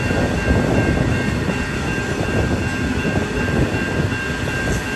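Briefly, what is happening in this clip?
Wagons of a loaded iron-ore train rolling past, a steady heavy rumble of steel wheels on rail with irregular knocks throughout.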